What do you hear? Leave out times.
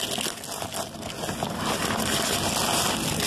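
Plastic shrink-wrap being torn and crinkled off a sealed cardboard box of trading cards, in irregular crackles.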